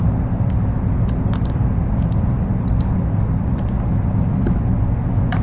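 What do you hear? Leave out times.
Scattered, irregular clicks of a computer keyboard and mouse, about ten in all, over a steady low background hum.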